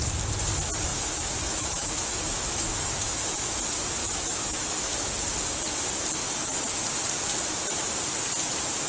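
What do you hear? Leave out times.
Heavy rain falling steadily on a garden lawn and tree leaves, a dense, even hiss.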